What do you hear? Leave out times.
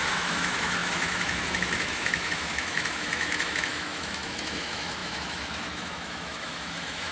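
Lionel O-27 model train pulled by Alco diesel locomotives running on three-rail track.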